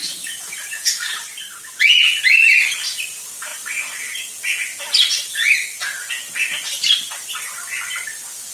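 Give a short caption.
Cockatiel calling: a run of short chirps and squawks.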